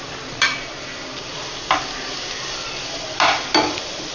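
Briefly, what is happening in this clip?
Onions, tomatoes and grated carrot sizzling in ghee in a nonstick frying pan, with a low steady sizzle.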